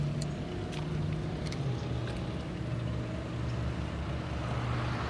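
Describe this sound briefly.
Road traffic on an adjacent street: a steady low engine hum.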